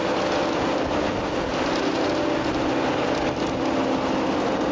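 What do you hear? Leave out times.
A small pellet production line running, with the ELF Systems Pellet Mill 772 press, conveyor and cooling fans together giving a loud, steady machine drone with several held tones.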